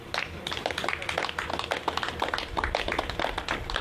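A small group of people clapping by hand, starting just after the start and stopping near the end.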